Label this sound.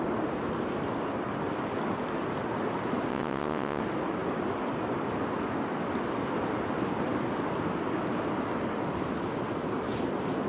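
river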